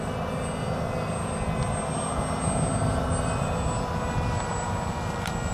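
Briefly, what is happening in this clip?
Electric RC plane's EMax 2800kv brushless outrunner motor and small GWS propeller whining in flight, the pitch drifting slowly up and down as the plane flies around.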